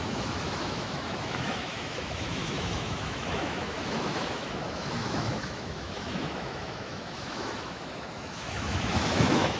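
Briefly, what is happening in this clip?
Small sea waves breaking and washing up the shore in a steady wash.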